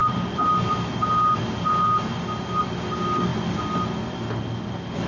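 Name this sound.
reversing alarm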